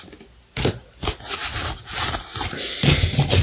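Pokémon trading cards handled and flipped through one at a time: two short card snaps about half a second in, then soft sliding and rustling of the cards with a few light clicks.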